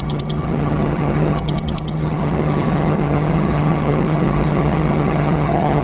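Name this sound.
rain sensor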